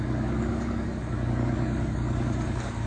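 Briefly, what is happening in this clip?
Diesel engine of heavy earthmoving machinery running under changing load.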